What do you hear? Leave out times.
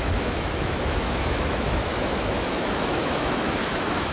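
Sea surf washing onto the shore, swelling and easing off, with wind buffeting the microphone.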